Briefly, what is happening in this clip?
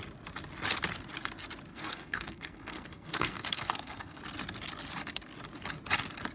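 Plastic strapping band strips clicking and scraping against each other as they are woven over and under by hand: an irregular run of soft clicks and rustles.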